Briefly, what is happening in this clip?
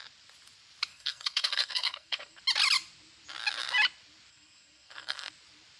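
Parakeets squawking in harsh, screechy calls.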